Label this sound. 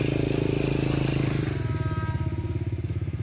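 engine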